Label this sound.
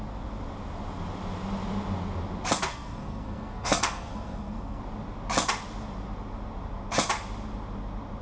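airsoft gun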